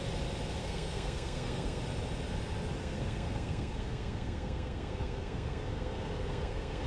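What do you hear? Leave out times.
Steady road and engine noise of a car driving, heard from inside the cabin.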